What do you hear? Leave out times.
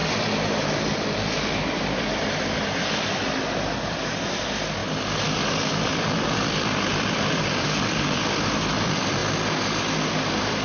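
Bombardier Dash 8 Q300's twin turboprop engines running at taxi power, close by: a steady, loud propeller drone with a thin high turbine whine above it.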